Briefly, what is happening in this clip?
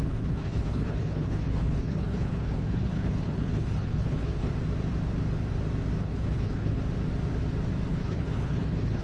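Steady low engine and road rumble of a vehicle driving at an even pace.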